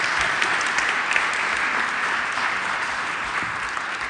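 Audience applauding, a dense patter of many hands clapping that thins and fades away over the last second or two.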